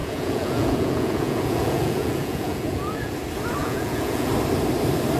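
Sea surf breaking and washing onto a stony beach, swelling about half a second in and again near the end.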